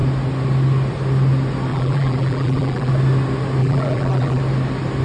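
Washington Metro train standing at the platform with its doors open, giving a steady low hum over a hiss of running air-handling equipment.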